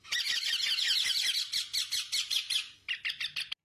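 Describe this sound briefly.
Several Indian ringneck parakeet chicks squawking: short harsh calls.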